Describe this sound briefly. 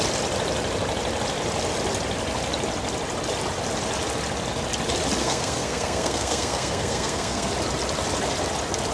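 Steady rushing and trickling of water from a passing container ship's bow wave and wash.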